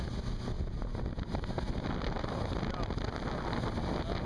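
Wind buffeting the microphone aboard a moving boat, over the steady rushing noise of the boat and water.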